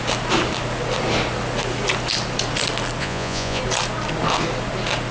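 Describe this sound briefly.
A person chewing a mouthful of lettuce wrap with grilled pork belly close to the microphone: crisp crunches at irregular intervals, over a steady low hum.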